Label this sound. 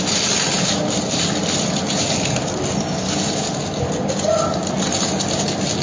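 aluminium foil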